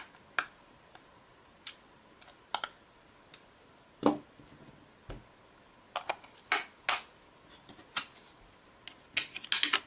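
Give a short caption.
Irregular sharp clicks and taps of a Samsung Galaxy Nexus being reassembled by hand: a small Phillips screwdriver at the frame screws and plastic parts and the battery being fitted.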